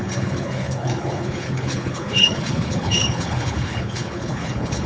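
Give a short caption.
The metal mechanism of a homemade rice transplanter, with its chain, seedling-tray drive and planting arms, running with a fast, steady clicking rattle that is fairly smooth, not harsh.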